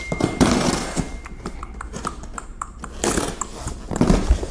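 A cardboard shipping box handled and opened by hand: scrapes, rubs and knocks of the cardboard in a few short bursts, with scattered clicks between.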